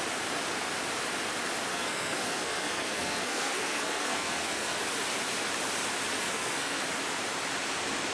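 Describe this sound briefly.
Breaking ocean surf.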